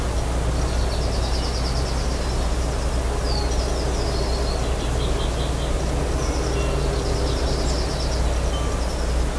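A steady low hum with faint bird trills and chirps in the background, one of them a short falling call a few seconds in.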